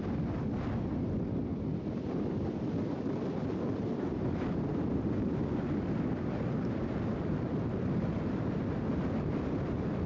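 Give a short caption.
Strong storm wind buffeting the microphone: a loud, steady rushing rumble with no distinct tones.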